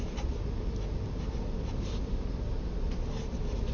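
Sharpie marker writing numbers on paper: a few short, faint felt-tip strokes over a low steady room hum.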